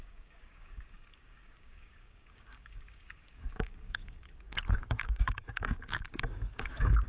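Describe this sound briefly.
Muffled underwater sound picked up through a GoPro's waterproof housing: a faint, low rumble of moving water.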